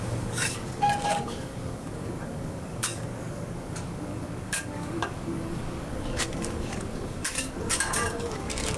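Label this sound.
spatula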